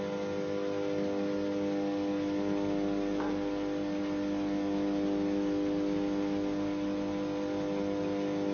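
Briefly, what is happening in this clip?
Stand-up tanning booths running: a steady electrical hum with the whir of cooling fans, unchanging throughout.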